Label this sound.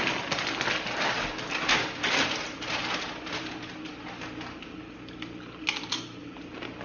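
chip bag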